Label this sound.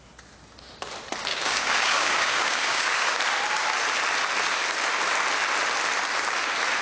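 audience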